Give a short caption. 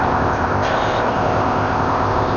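Steady rumble of wind and road noise from riding an electric scooter along city streets.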